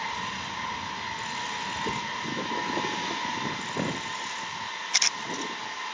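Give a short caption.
Ilyushin Il-76's four turbofan engines running with a steady high whine as the jet rolls along the runway, over a low uneven rumble.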